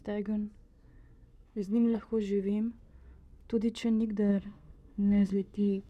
tight emptiness between neighboring houses, gornji trg, ljubljana - reading poem
reading poem Pošast ali Metulj? (Mostru o pavea?), Pier Paolo Pasolini
Ljubljana, Slovenia, 19 April 2014, 16:51